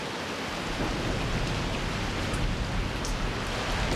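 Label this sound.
rain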